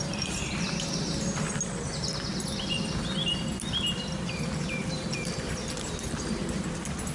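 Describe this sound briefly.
Footsteps on a dirt path over a steady low rumble.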